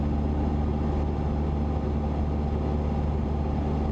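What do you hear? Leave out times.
Cessna 172's piston engine and propeller droning steadily at a constant setting, with no change in pitch.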